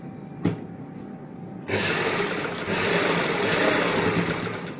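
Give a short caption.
Electric sewing machine stitching a fabric strip onto a garment in two runs.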